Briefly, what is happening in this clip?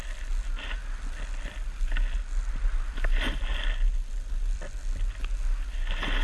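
Skis cutting turns through deep powder snow, heard as a steady rush of wind buffeting a pole-mounted action camera's microphone, with hissing surges of snow spray on the turns.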